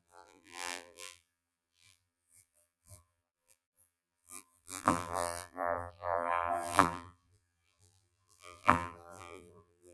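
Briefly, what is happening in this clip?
Knife slicing tomatoes on a bamboo cutting board: the blade knocks on the board with each cut.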